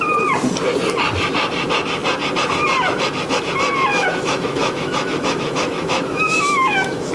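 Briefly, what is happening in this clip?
Newborn Rottweiler puppies squeaking in short, high whimpers, a handful of times, over the mother Rottweiler's quick, even panting. A soft rustle of paper towel rubbing a puppy runs underneath.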